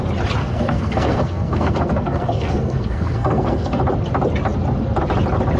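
Fishing boat's motor running steadily, a low rumble under irregular sloshing and splashing of water against the hull.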